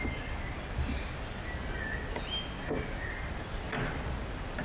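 A few light metallic clicks as a screwdriver works at the metal retaining tab and ball-socket end of a tractor cab door's gas strut, the sharpest click about four seconds in.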